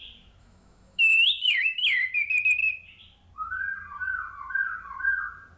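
Orange-headed thrush singing: a short note, then a loud whistled phrase that drops and breaks into quick trills, followed after a brief pause by a lower, softer warbling phrase.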